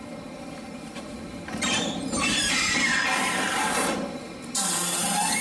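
Screen door hinges squeaking as the door is swung open: two long, wavering squeals, one starting about one and a half seconds in and a second about four and a half seconds in.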